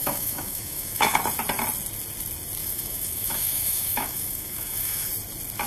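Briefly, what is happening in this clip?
Mackerel fillets sizzling in olive oil in a steel frying pan: a steady hiss with scattered crackles and pops.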